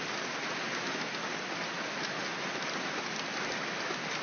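Heavy hailstorm: hail and rain pelting down in a steady, dense hiss of countless small impacts.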